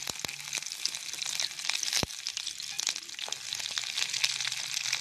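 Cut okra sizzling and crackling in hot oil in a steel kadai, just added along with curry leaves. Many sharp pops run throughout, with one louder pop about two seconds in.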